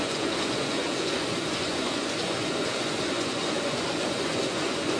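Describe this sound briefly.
Steady rushing, rumbling noise of a water-powered grinding shop running.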